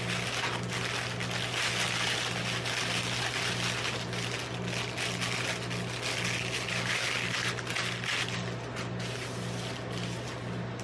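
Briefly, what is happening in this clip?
Plastic candy-bar wrappers crinkling and rustling as a Cadbury Twirl multipack bag is opened and its individually wrapped bars are tipped out.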